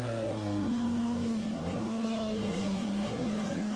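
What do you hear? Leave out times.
Motorcycle engine held at high revs.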